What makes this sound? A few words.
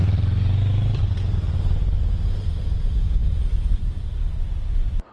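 motorcycle engine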